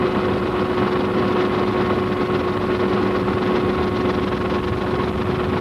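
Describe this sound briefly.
Steady helicopter engine drone heard from inside the cabin, with a constant whine over it.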